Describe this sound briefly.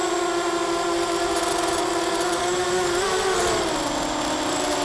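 Lumenier QAV250 quadcopter's brushless motors and propellers whining steadily in flight, heard from its onboard camera. The pitch dips and swings back up a few times as the throttle changes.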